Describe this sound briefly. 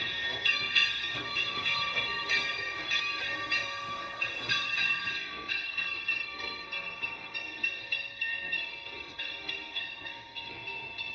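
Alco-built 2-8-0 Consolidation steam locomotive No. 18 working a passenger train.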